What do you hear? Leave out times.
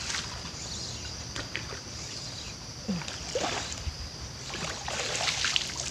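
Irregular splashing at the water's surface from a hooked fish being played in on a casting rod, over a steady high-pitched background hum.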